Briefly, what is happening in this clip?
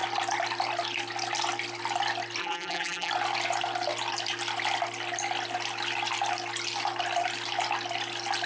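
Water trickling and splashing down the stepped face of a small cement tabletop waterfall fountain into its basin, with a steady low hum underneath.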